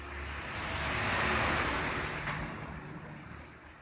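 Audience applauding: a burst of clapping that swells, peaks and dies away over about three seconds.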